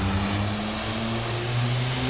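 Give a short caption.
An engine running.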